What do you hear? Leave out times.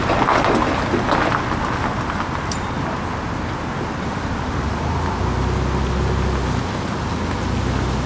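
Pickup truck towing a tandem-axle dump trailer rolling slowly past on a gravel driveway, its tyres crunching and crackling over the stones. A low engine hum opens it.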